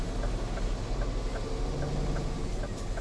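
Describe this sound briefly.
Semi-truck's diesel engine running low, heard from inside the cab.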